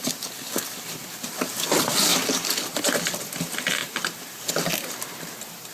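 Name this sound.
rat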